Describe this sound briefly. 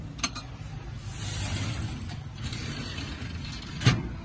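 Low, steady rumble of passing motor traffic.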